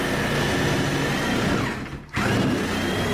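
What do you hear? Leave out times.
Corded reciprocating saw cutting into wooden door framing at the king stud and header, running with a steady high motor whine.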